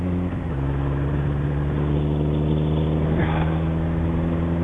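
Motorcycle engine running steadily while riding on a wet road. The engine note shifts in the first half-second and then holds steady, with a brief hiss about three and a half seconds in.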